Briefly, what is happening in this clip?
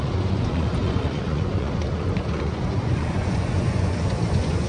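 Automatic car wash heard from inside the car: water jets spraying and sheeting over the windshield and body, over a steady low rumble.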